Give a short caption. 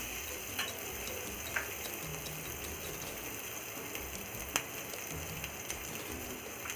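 Chopped green chillies, ginger and garlic sizzling steadily in a little hot oil over high gas, being roasted, with a few light clicks.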